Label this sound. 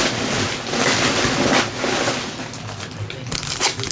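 foil wrapper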